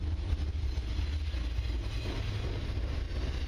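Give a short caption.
Intermodal freight train's container well cars rolling past at close range: steel wheels on the rails making a steady rolling noise with a heavy low rumble.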